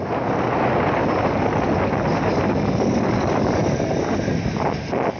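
Wind buffeting the microphone in a steady rush that eases about four and a half seconds in, broken by two short gusts.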